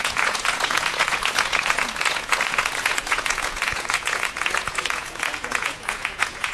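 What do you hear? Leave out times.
Audience applause.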